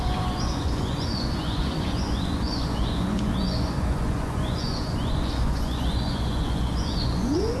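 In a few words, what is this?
cat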